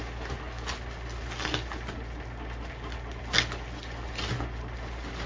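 Plastic wrapping crinkling and rustling as it is pulled off a book, in scattered crackles, the sharpest about three and a half seconds in.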